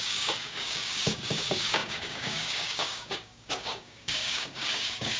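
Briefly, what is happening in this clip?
Hand rubbing down a wooden axe handle: a run of scratchy back-and-forth strokes along the wood, with a few short pauses.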